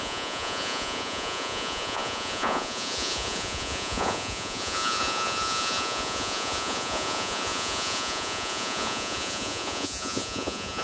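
Industrial sawmill machinery running: the log carriage and headsaw with powered roller conveyors make a steady, loud mechanical noise, with a faint high whine. A few short squealing glides come about two seconds in, again about four seconds in, and near the end.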